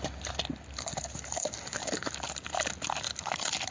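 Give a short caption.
A Tornjak, a large livestock guardian dog, chewing raw meat and bones, with irregular wet crunches and sharp cracks of bone as it bites.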